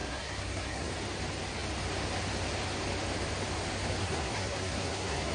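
Canal lock leakage: water pouring over the top lock gate and falling into the lock chamber, a steady rushing roar with a low rumble underneath.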